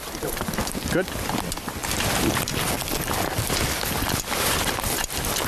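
Steady rustling and scuffing close to the microphone, with many short clicks, as of someone walking through long grass along the bank; a man's voice says one brief word about a second in.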